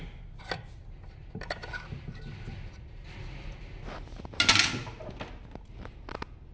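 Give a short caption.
Plastic clicks and knocks from a touchscreen POS terminal's stand housing being handled and a plastic cover pried off.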